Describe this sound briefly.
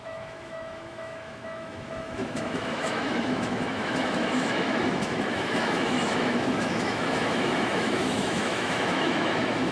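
A level-crossing bell ringing with a repeating tone.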